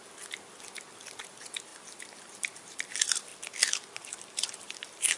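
A Maltese puppy crunching and chewing a whole raw carrot: irregular sharp crunches, loudest in clusters a little past the middle and near the end.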